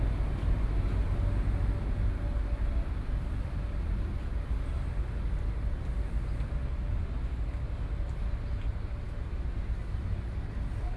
The main road, Traffic Sound, Washing plant, Chicken farm